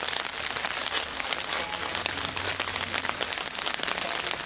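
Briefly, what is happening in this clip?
Steady rain falling, with a dense run of small drop hits close by.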